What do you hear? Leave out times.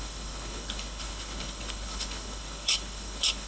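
Small plastic clicks as the two halves of a crow call's black plastic mouthpiece are handled and fitted around its reed.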